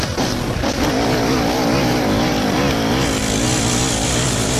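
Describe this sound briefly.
Honda UMK425 four-stroke brushcutter running at high revs, its engine note wavering under load as the line head cuts through thick couch grass and weeds.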